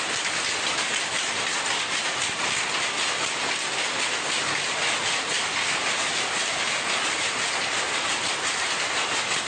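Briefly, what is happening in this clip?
Power loom with a jacquard head running at speed, making a loud, steady, rapid mechanical clatter as it weaves a saree.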